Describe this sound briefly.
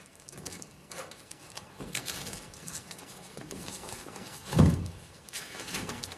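Hook-and-loop (Velcro) strap grab handles being wrapped and fastened around a side-by-side's roof bar by hand.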